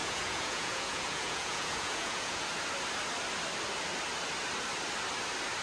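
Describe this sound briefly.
Heavy rain pouring down onto standing floodwater and vegetation: a steady, loud hiss.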